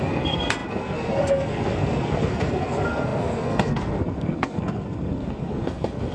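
Narrow-gauge passenger train running along the track, heard from on board: a steady rumble of the carriages' wheels on the rails with irregular clicks and knocks.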